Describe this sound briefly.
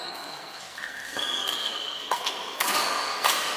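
Badminton rally: rackets strike the shuttlecock with several sharp pops, echoing in a large hall, with brief high squeaks from shoes on the court floor between the strikes.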